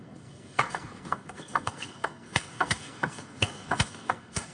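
Table tennis rally: a celluloid ball clicking off the rackets and the table in quick alternation, starting with the serve about half a second in, several clicks a second.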